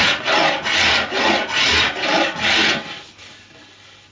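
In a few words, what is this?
spokeshave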